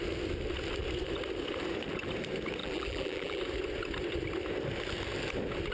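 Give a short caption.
Steady, unbroken rumble of a drift trike's hard wheels rolling and sliding on asphalt, mixed with wind buffeting the microphone at speed.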